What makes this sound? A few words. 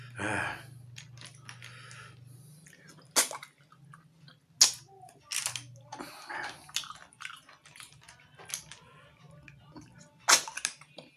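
slurping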